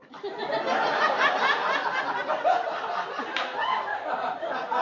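Audience laughing, many voices at once, breaking out suddenly just after the start and carrying on.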